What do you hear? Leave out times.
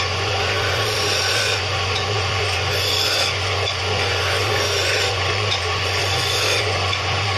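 Wood lathe running with a steady low hum while a turning chisel scrapes into the spinning wooden blank, cutting grooves.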